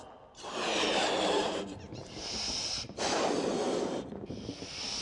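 A latex balloon, a black one nested inside a clear one, being blown up by mouth: a brief sharp sound at the start, then about five long breaths blown into it, each about a second, with quick pauses for breath between.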